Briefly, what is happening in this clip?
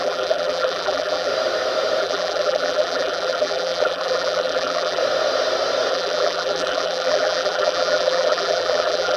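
Steady whooshing, fan-like noise that grows slowly louder.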